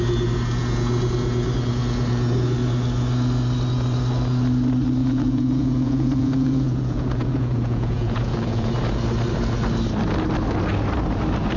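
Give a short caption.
Lambretta RB20 two-stroke racing scooter engine running hard at high revs, its pitch shifting up and down with throttle and gear changes.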